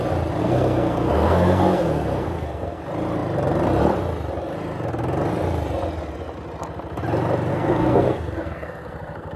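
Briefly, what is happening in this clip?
Motorcycle engine revved in repeated surges as the bike struggles over loose rock with its tyre stuck, settling to steadier low running between the surges.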